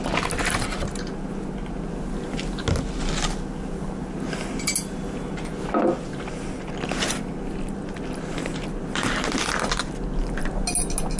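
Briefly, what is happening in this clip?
Eating a takeout spaghetti dinner: a foil takeout tin and its paper-board lid crinkle, a metal knife and fork clink and scrape against the foil, and there is chewing. These come as scattered short clicks and rustles over a low steady hum.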